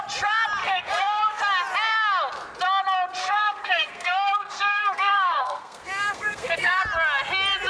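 A voice through a megaphone, calling or chanting in a continuous run of high, rising-and-falling syllables whose words are not made out. It breaks briefly about five seconds in and again near the end.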